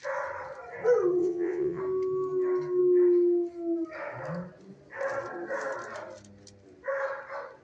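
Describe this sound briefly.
Shelter dogs howling and barking in the kennels: three long howls that each start a little higher and settle, with runs of quick barks in between.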